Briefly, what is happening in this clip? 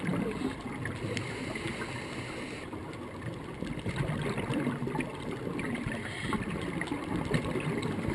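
Muffled underwater sound picked up through a camera housing.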